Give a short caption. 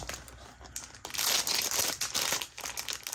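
Clear plastic packaging crinkling as hands handle a cellophane-wrapped pack of envelopes, in irregular bursts with brief pauses.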